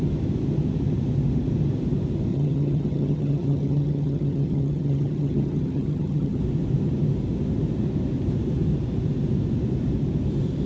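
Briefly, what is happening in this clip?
Jet airliner cabin noise heard from a window seat over the wing: the engines and airflow make a steady low drone with a constant hum underneath.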